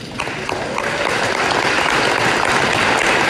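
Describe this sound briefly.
An audience applauding.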